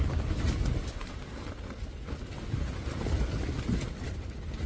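Strong wind buffeting a car, heard from inside as a low rumble with rain, over the rustle of a nylon sleeping bag being pulled around someone.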